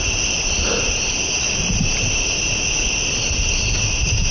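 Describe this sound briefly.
Steady night chorus of crickets, a continuous high-pitched trilling.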